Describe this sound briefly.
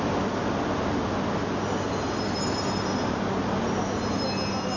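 E3 series Komachi Shinkansen train creeping into the platform to couple.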